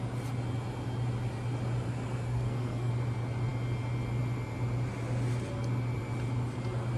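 Steady low hum with an even hiss over it: the background drone of a large supermarket's ventilation and refrigeration, with a few faint ticks.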